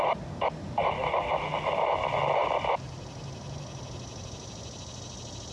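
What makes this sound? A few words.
scanner radio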